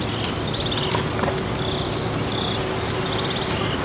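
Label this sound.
horn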